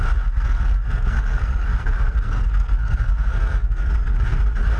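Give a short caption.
KTM 990 SMT motorcycle cruising at steady speed, heard from a helmet-mounted camera: a heavy, steady wind rumble on the microphone, with the engine note rising and falling faintly underneath.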